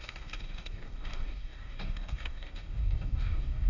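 Sweep-oar rowing shell under way: sharp clicks and clunks of the oars working in their oarlocks and the blades in the water, over a low wind rumble on the microphone that grows louder near the end.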